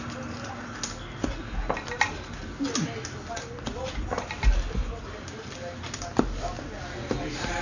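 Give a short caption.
Baseball trading cards handled by hand: a run of light clicks and slaps as cards are flipped through and set down.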